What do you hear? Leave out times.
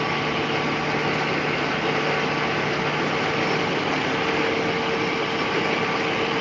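Tractor engine under steady load driving a paddy thresher through its PTO shaft, with the thresher's drum, fan and belts running continuously as rice straw is blown out. An even, unbroken machine noise with a few faint steady tones.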